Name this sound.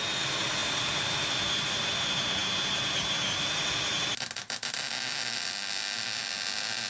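welder, angle grinder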